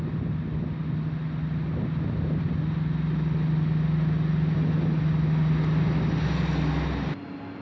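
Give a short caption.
Class 218 diesel-hydraulic locomotive's MTU 12V 956 TB11 diesel engine running with a steady low drone, loudest as it passes directly beneath.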